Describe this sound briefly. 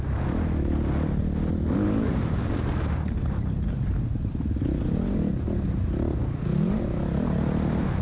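Dirt bike engine revving up and down as the rider works the throttle along a tight trail.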